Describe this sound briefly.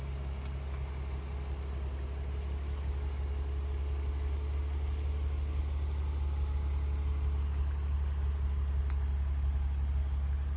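2003 BMW Z4's straight-six engine idling steadily, a low even hum from the exhaust that grows steadily louder as the twin tailpipes come closer.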